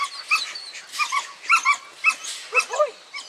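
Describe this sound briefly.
Border collies whining and yipping excitedly: a rapid, unbroken run of short, high-pitched yelps.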